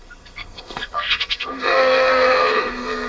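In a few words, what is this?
animal call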